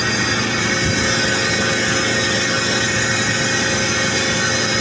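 Steady running machinery: an even mechanical drone with a high, constant whine over it.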